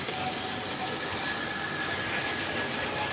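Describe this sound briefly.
Model trains running on a model railway layout: a steady rolling rattle of the wagons' wheels over the track, with a faint motor whine that comes and goes.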